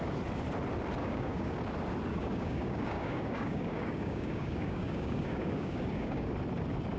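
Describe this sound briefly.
Steady rush of wind on the microphone from a moving vehicle, with the low, even noise of surrounding road traffic of auto-rickshaws and motorcycles.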